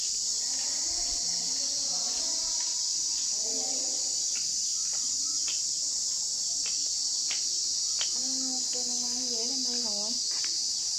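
A steady, high-pitched chorus of insects with scattered light clicks. A faint voice comes in briefly about eight seconds in.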